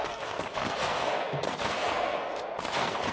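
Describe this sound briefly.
Pistols fired rapidly by several shooters at once, the shots overlapping into a near-continuous stream of gunfire.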